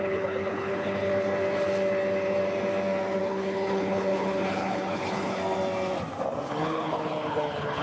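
Vintage racing powerboat engine running hard at high, steady revs; about six seconds in its pitch drops.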